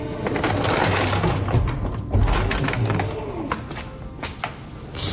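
Irregular clicks, knocks and rustling as a folded baby stroller and bags are shoved and repositioned in a car's boot, with one sharper click near the end.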